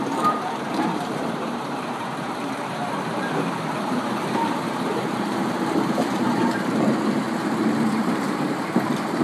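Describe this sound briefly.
Class 14 diesel-hydraulic shunter's Paxman V6 engine working steadily as it hauls a short train of wagons past, the wagons' wheels clattering on the rails.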